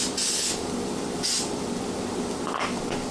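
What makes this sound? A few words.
cooking spray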